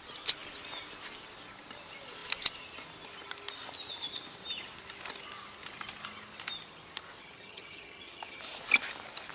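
Forest birds chirping against a steady outdoor background, with a run of high chirps about halfway through. A few sharp clicks stand out above them, the loudest near the start and near the end.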